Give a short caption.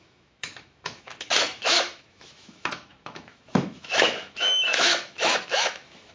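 Hand tools being handled at a motorcycle engine: irregular metallic clicks, knocks and rattles.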